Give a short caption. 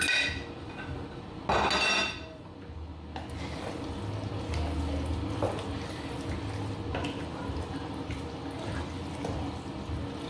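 A ceramic plate clinking against a stainless-steel cooking pot several times.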